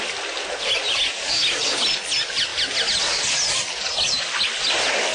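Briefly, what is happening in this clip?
Water splashing and dribbling as elephants stir and draw it up with their trunks, in a dense run of irregular small splashes.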